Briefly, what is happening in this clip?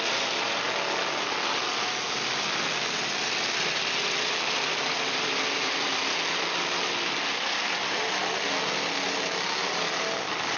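Several demolition derby car engines running and revving together in a loud, continuous din, their pitch rising and falling as the drivers work the throttles.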